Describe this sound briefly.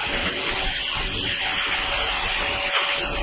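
Steady hiss of a Ryobi 1600 psi electric pressure washer's turbo-nozzle water jet blasting moss off asphalt roof shingles.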